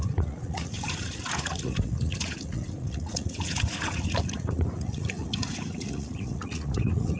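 Water sloshing, trickling and dripping as a net fish trap is lifted and shaken by hand in waist-deep water, with a few sharp splashes.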